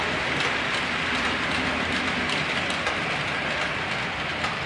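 HO-scale model train running on the layout's track: a steady rolling hiss of metal wheels on the rails with faint scattered ticking.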